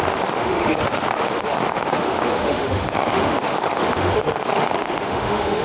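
Aerial fireworks bursting in a continuous barrage: a dense run of sharp pops and reports, one close on another, with no pause.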